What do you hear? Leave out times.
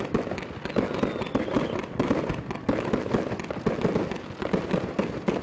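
Multi-shot firework cake (Caffero 5116 Fan-Brocade crown) firing its tubes in quick succession, launch thumps and brocade crown bursts overlapping into a dense, continuous crackle of shots. It begins abruptly.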